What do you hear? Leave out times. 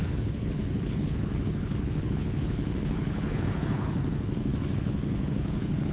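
Motorcycles riding in a group at road speed, heard from the saddle: a steady engine and road rumble, with engine notes rising and falling several times as the bikes speed up and ease off.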